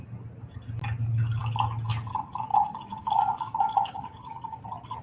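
Water poured from a plastic jug into a glass beaker, a trickling, filling stream that starts about half a second in and runs for about four and a half seconds.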